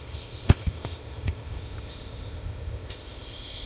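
Hands unwrapping a cotton towel from a pressed block of paneer on a steel plate: a few short, soft knocks in the first second and a half, then faint handling over a low steady hum.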